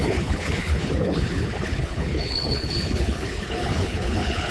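Freight train of covered hoppers and tank cars rolling past close by: a steady rumble and clatter of steel wheels on rail. About halfway through there is a brief high-pitched wheel squeal.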